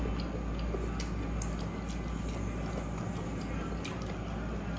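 Eating by hand: scattered small clicks and smacks from chewing and from fingers working rice and meat, over a steady low hum.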